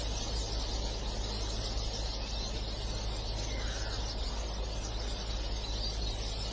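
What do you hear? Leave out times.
Water spraying from a leak in a black hose into a shallow puddle: a steady hiss over a low rumble.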